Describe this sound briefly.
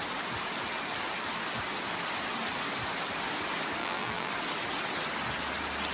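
Heavy rain pouring onto the surface of a swimming pool and the paving around it, making a dense, steady hiss.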